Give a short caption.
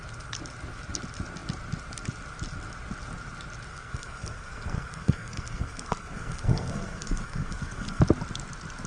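Underwater sound picked up by a diver's camera: scattered faint clicks and crackles with low thumps of water movement, over a steady high hum.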